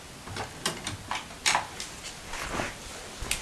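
Scattered light clicks, taps and rustles of small objects being handled and moved about, about half a dozen separate knocks.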